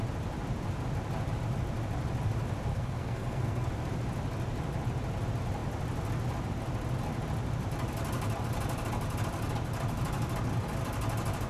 ventilation shaft from an oil shale mine 70+ meters below
Ida-Virumaa, Estonia, July 2010